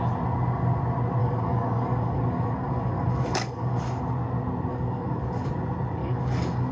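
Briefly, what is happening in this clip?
Electric train running sound played through a driving simulator's speakers while cruising at about 100 km/h.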